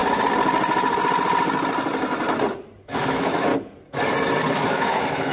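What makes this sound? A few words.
hole saw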